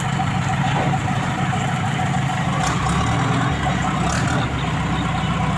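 JCB 3DX backhoe loader's diesel engine running steadily as the machine pushes earth with its front bucket lowered, a little louder for a moment about three seconds in. Two short knocks come about three and four and a half seconds in.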